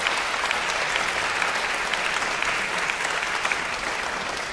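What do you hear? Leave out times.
Audience applauding in two waves.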